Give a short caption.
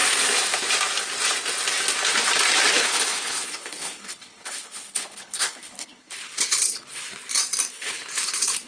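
Plastic bags of soil being handled and crinkled as they are cut open.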